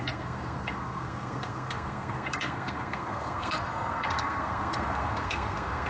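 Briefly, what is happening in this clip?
Scattered light metal clicks and taps as lug nuts and studs are handled and threaded on an anodized aluminium wheel spacer bolted to the hub.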